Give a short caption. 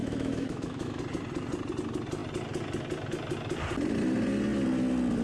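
Two-stroke GasGas dirt bike engine heard from on board while riding, revving up and falling back again and again as the throttle is worked along the trail.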